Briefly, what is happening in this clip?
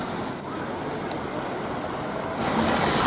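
Town street ambience: motor vehicles running and passing, with passers-by talking in the background.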